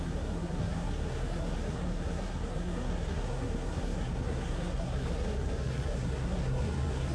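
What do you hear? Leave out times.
Motorboat engine running steadily under way, a loud low drone with steady tones over a hiss of wind and water.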